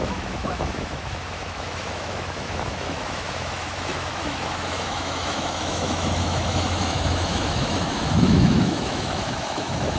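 Open-air river sound: wind on the microphone and moving water, under a low steady hum of a motor cruiser's engine. About eight and a half seconds in there is a brief louder low rumble.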